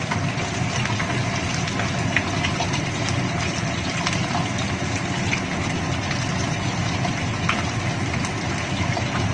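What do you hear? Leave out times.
Salmon pieces frying in shallow oil in a non-stick wok: a steady sizzle with a few sharp clicks.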